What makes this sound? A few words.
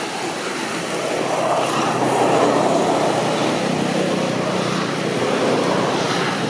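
engine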